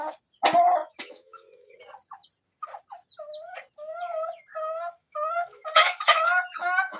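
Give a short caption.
A flock of chickens clucking and calling as they feed, in many short pitched calls with sharp clicks between them.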